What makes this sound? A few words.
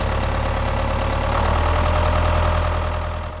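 tractor engine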